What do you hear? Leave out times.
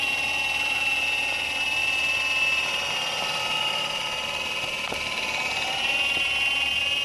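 Electric motor and rotors of a 70 cm four-channel RC Airwolf model helicopter in flight: a steady high whine whose pitch wavers slightly as the throttle changes.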